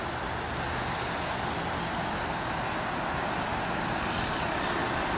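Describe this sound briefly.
Steady road traffic noise, an even wash of sound.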